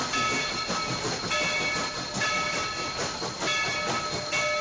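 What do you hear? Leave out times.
White Pass & Yukon No. 70, a 2-8-2 steam locomotive, labouring slowly up a 5% grade on wet rail without sand, close to stalling.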